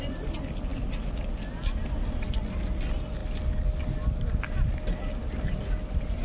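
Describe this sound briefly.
Outdoor street ambience of a pedestrian square: indistinct talk of passers-by, a low rumble on the microphone and a faint steady hum.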